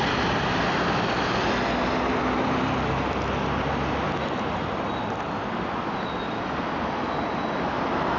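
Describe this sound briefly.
City road traffic: cars, vans, buses and a truck driving past.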